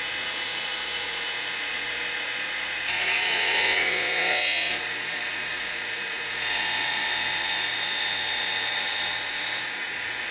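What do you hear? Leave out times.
Surface grinder wheel spinning with a steady hum while an end mill's flute is ground in a Weldon sharpening jig, a thousandth deeper.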